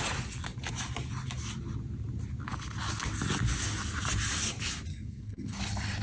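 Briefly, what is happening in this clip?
Glossy pages of a paperback sticker book being handled and turned by hand: irregular paper rustling and scraping, with sharp taps and flicks.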